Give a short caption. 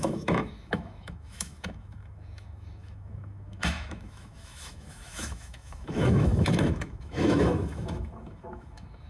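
Clunks, knocks and small clicks of a chainsaw and its wrap handle being handled and fitted, hard parts and hand tools bumping on a plastic truck bed liner.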